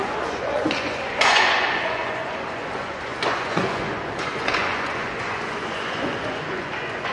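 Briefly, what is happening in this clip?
Ice hockey game sound: spectators' voices and shouts over repeated sharp clacks and thuds of sticks, puck and boards.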